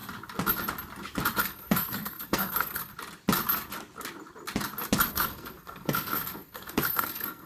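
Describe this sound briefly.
Boxing gloves punching an Everlast heavy bag in rapid runs of blows, with brief pauses between flurries. The bag's metal hanging hardware jingles and rattles as the bag swings on its straps.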